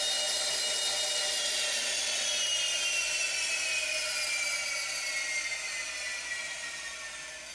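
Jet-turbine whine winding down: a slowly falling whine over a hiss, fading away steadily.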